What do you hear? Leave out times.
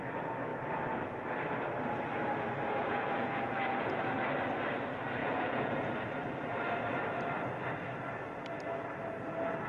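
Boeing 777 jet engines in two passes.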